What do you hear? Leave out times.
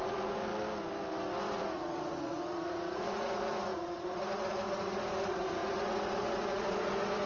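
Blackout Mini H FPV quadcopter's motors and propellers whining loudly, recorded by its onboard camera, the pitch rising and falling with the throttle.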